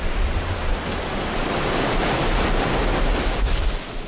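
Steady rushing wash of ocean waves with a low rumble, swelling a little in the middle.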